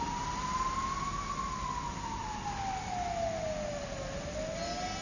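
Fire engine siren on an emergency run, in a slow wail. It rises to its peak about one and a half seconds in, falls to a low about four seconds in, then climbs again, over the steady noise of road traffic.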